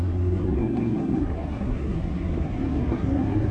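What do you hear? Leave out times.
Outboard motor of a passenger boat running steadily at speed, with the rush of water from the wake.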